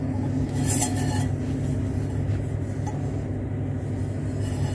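Metal pot scraping briefly against a ceramic plate about half a second in as it is lifted off a turned-out rice cake, then a single light clink near the end, over a steady low hum.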